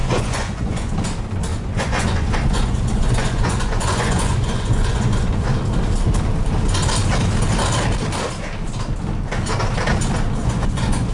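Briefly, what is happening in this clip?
Cabin noise of a Dietrich City 21 minibus on a Fiat Ducato base driving fast over a rough road: steady engine and road rumble with continual creaking and rattling of the body and interior fittings.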